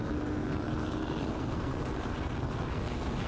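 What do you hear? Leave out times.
Twin-cylinder race motorcycle engine at race pace, heard onboard with wind rush.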